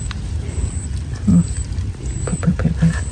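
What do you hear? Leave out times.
Hands digging in wet mud among grass: soft crackles and small squelches over a steady low rumble.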